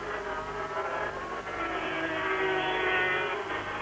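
Engine note of a 500cc Grand Prix racing motorcycle at speed on the track, steady with its pitch wavering slightly up and down.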